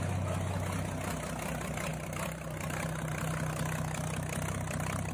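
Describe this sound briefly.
MTZ-1221 tractor's freshly rebuilt six-cylinder diesel idling steadily on its first run, with no exhaust manifolds or turbocharger fitted, so it exhausts straight out of the open ports in the cylinder head. The oil is still cold and thick.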